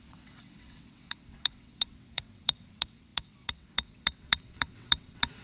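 Quick, light, evenly spaced taps of a small axe on a thin bamboo stake, driving it into the dirt, about three strikes a second, starting about a second in.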